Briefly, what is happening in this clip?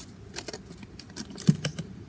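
Scissors cutting through a thick stack of folded paper, a string of unevenly spaced snips.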